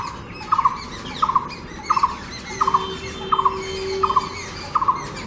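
Blue-throated barbet calling: a short rolling call repeated evenly about every 0.7 seconds, nine times, with fainter chirps of other birds above it.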